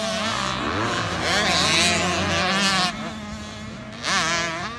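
Several dirt bike engines revving up and down through the gears at once, overlapping. The revs are loudest in the middle, and another bike revs up and back down near the end.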